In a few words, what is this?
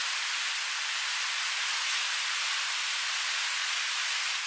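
river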